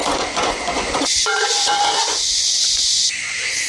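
A spatula scraping and stirring fried tofu in a wok, with sizzling. About a second in, the scraping gives way to a steady hiss, and near the end a steady high insect chirring takes over.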